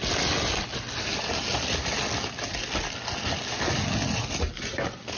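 Thin clear plastic bag crinkling as it is handled around a kitchen scale, with a short sharp tap about four and a half seconds in.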